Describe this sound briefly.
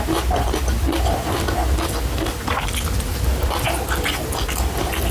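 Close-miked chewing of raw, crisp green vegetable stalks: repeated crunchy bites and wet mastication.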